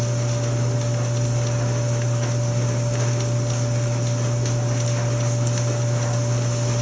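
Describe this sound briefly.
A steady low machine hum with a fainter, higher steady tone above it, unchanging in level.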